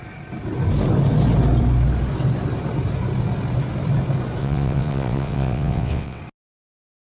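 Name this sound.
boat engine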